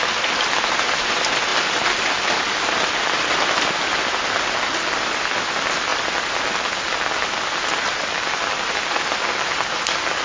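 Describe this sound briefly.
Steady rainfall, with scattered sharp ticks of single drops landing close by.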